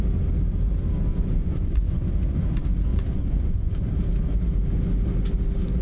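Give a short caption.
Airbus A320 cabin noise during the landing rollout: a loud, steady low rumble of the engines and the wheels on the runway as the airliner slows.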